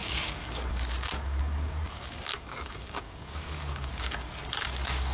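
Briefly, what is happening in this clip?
Clear plastic protective wrap rustling and crinkling as it is peeled off a doll's hand and face, with several sharp crackles.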